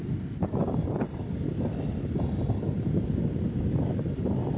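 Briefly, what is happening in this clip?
Motorcycle engine running while it is ridden along at speed.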